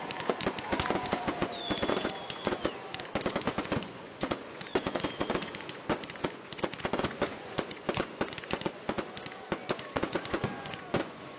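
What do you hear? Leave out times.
Fireworks display: aerial shells bursting overhead in a dense, rapid string of bangs, pops and crackles.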